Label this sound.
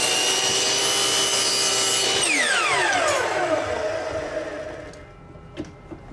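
miter saw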